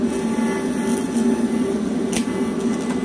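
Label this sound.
welding arc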